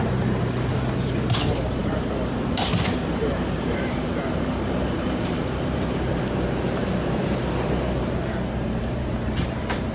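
Inside a 2012 New Flyer C40LF CNG city bus: the natural-gas engine drones steadily under the cabin noise, with two sharp knocks about one and a half and two and a half seconds in.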